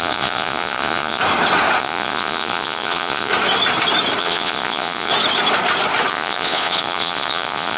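Komatsu D65PX crawler bulldozer's diesel engine working steadily under load as the blade pushes soil, with the steel tracks clanking as it crawls.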